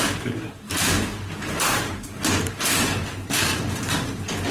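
Sliding shower-cabin door pushed open and shut along its track on its newly replaced rollers, knocking against the frame several times, about once a second. It runs freely now that the repair is done.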